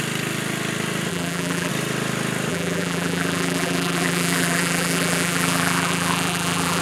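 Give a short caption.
Craftsman LT1000 riding lawn mower's engine running steadily while cutting grass.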